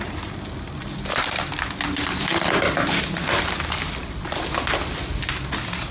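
Footsteps crunching on broken glass and debris: a cluster of crackling crunches from a little under one and a half seconds in, loudest for the next two seconds, then thinning out.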